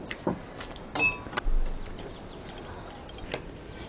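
Utensils clinking and tapping against a porcelain plate and pan a few separate times, the loudest a sharp clink with a brief ring about a second in.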